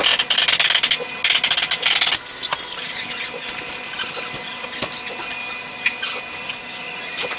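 BROBOT desktop robot arm's drive motors running as it moves a calligraphy brush: two loud spells of rapid clicking chatter about a second apart, then fainter scattered ticks over a faint steady whine.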